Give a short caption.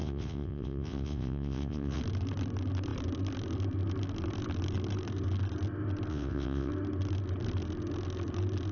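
Steady wind rumble on a bike-mounted camera's microphone while a mountain bike is ridden, with the bike rattling and a hum that wavers in pitch.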